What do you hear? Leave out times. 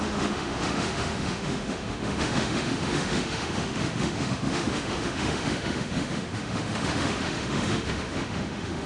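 Loud, steady rolling of freight cars (boxcars and tank cars) passing close by on a mixed freight train, with the wheels clacking continually over the rail joints.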